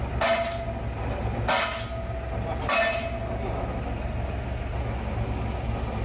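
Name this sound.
hammer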